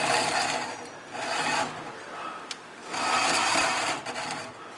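Hole saw on a handheld drill cutting into a steel plate, grinding in three spurts with short pauses between, the longest near the end.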